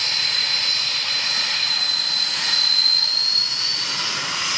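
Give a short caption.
Twin rear-mounted turbofans of a small business jet at taxi power, a high whine that slides up and down in pitch over a steady rush.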